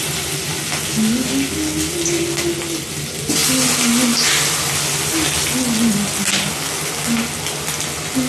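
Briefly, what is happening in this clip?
Marinated chicken pieces deep-frying in hot oil in a kadai: a steady sizzle with scattered sharp crackles and pops.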